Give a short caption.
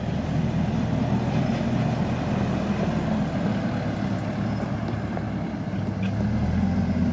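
Hidromek backhoe loader's diesel engine running, its pitch rising and falling as the machine moves.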